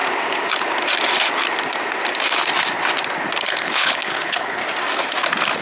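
Kraft-paper mailer being handled and opened, the paper crinkling and crackling in quick irregular bursts over a steady hiss of wind and surf.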